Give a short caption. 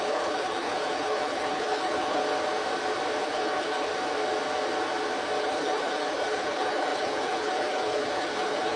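Cooling fans of an HP ProLiant DL380 G3 server running steadily: an even rush of air with a constant whine made of several pitches.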